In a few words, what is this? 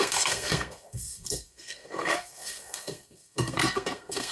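scissors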